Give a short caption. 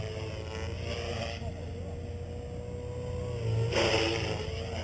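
Electric 450-size RC helicopter's motor and rotor whine, holding a fairly steady pitch while it flies overhead.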